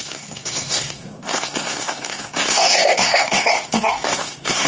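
Clear plastic jewellery packet being crinkled and handled, an irregular crackly rustling that is densest and loudest about three seconds in.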